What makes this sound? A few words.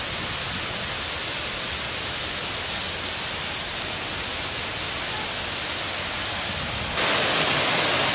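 waterfall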